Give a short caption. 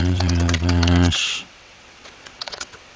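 Typing on a computer keyboard.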